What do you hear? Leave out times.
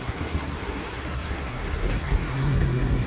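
City street traffic on wet asphalt: tyres hissing on the wet road.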